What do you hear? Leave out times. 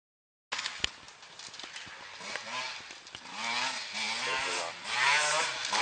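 Sherco 125 enduro dirt bike's single-cylinder engine revving hard as it rides past several times, its pitch climbing and dropping with throttle and gear changes in four loud surges.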